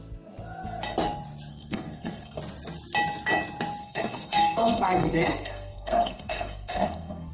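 A metal spoon scraping and clinking against a metal pot as fennel seeds are stirred and roasted in ghee. The knocks ring out sharply and come thick and fast in the middle, with a light sizzle beneath.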